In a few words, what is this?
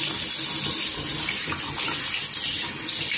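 faucet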